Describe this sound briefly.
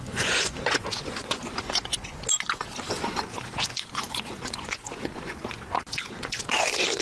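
Crunching and chewing close to the microphone as a person bites into and eats grilled and crisp fried meat. There are many irregular crackling bites.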